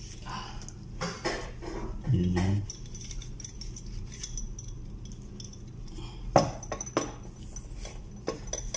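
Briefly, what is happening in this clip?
Light clicks and clinks of a metal lamp holder and its parts being handled and set down on a countertop.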